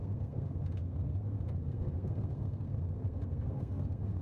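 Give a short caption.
Subaru car's engine drone and road rumble heard inside the cabin while cruising at a steady speed, with a few faint clicks.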